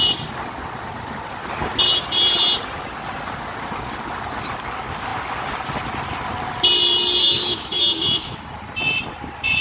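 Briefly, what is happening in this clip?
Busy road traffic heard from a moving motorcycle.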